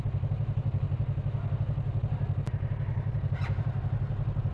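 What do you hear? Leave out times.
Motorcycle engine idling with a steady low drone.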